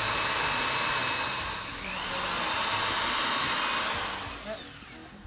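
Electric drill running with a twist bit boring into wooden door trim, in two runs with a short break about one and a half seconds in. The drill winds down and stops about four and a half seconds in.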